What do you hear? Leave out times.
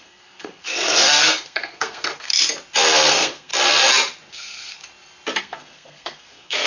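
Cordless drill-driver driving screws into wood: short runs.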